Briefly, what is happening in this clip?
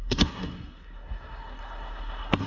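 Fireworks launching.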